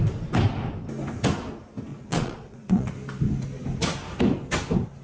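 Pneumatic coil framing nailer driving nails into wood framing overhead: about nine sharp shots at irregular spacing, each with a brief ring.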